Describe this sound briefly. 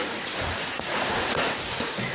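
Pages of a comic album being handled and turned by hand: scattered, irregular sharp paper crackles and taps.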